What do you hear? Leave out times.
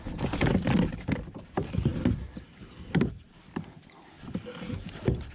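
Irregular knocks, bumps and rustling of gear and hands moving about in a kayak's cockpit while a freshly caught largemouth bass is handled.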